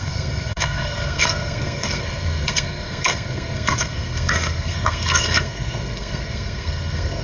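A run of about nine irregular scrapes and knocks over a few seconds, some short and sharp and a few drawn out, over a low steady rumble.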